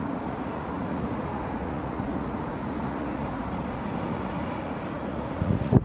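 Class 142 Pacer diesel multiple unit approaching, heard as a steady rumble of its diesel engine and wheels on the track. A few low thumps come near the end.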